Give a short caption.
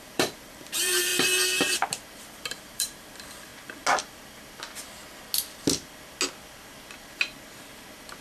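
Small screws being backed out of a Seagate Barracuda hard drive's circuit board with a precision screwdriver: scattered sharp clicks and taps of the tool, screws and metal parts.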